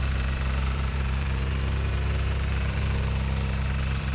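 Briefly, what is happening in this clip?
Engine of a reversible vibratory plate compactor running steadily while the plate vibrates.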